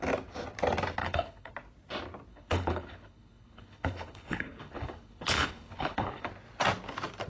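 Scissors cutting a cardboard cracker box: a run of short snips and clicks of cardboard being cut and handled, with two louder sharp clicks about two and a half and five and a half seconds in.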